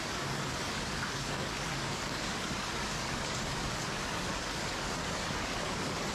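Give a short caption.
A hailstorm: dense hail falling steadily, a continuous hiss of hailstones pattering on roofs and the ground.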